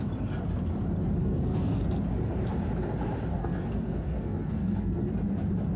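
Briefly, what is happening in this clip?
Konstal 105Na tram running along the track, heard from inside the car.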